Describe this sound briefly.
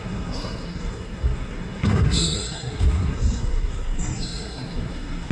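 Basketball game on a hardwood gym floor: a few thuds of the ball bouncing and short, high squeaks of sneakers, in an echoing hall.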